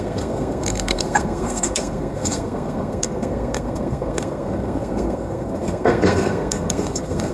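Handling noise close to the microphone: scattered small sharp clicks and taps, with a brief rustle about six seconds in.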